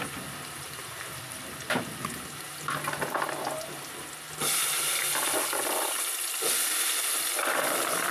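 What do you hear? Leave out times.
Vegetables sizzling in hot oil in a metal wok, stirred with a metal spatula that scrapes and knocks against the pan.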